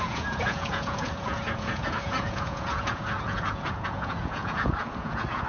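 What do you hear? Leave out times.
A flock of white domestic ducks quacking continuously, many calls overlapping.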